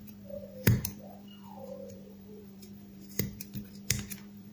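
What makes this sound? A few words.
tape handling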